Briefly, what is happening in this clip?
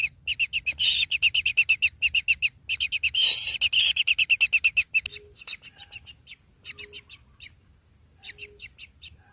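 Kingfisher nestlings in a burrow nest calling nonstop, a fast train of high chirps typical of chicks begging for food.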